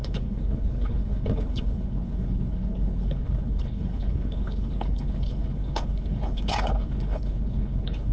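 Close-up eating sounds: a long plastic spoon clicking and scraping in a plastic cup of thick ice cream, soft chewing and lip smacks, with a brief louder slurp about six and a half seconds in. Underneath runs the steady low hum of the car's interior.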